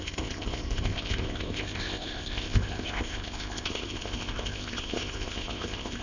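Water from a pond filter's flexible outlet pipe pouring steadily into a basin of water, splashing and bubbling at the surface, with a couple of small knocks about three and four seconds in. Pond water is being run in slowly to acclimate newly arrived koi.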